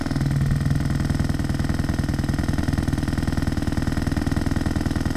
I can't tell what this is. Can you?
vibration machine idle
One of those hand held massage gun things running on idle.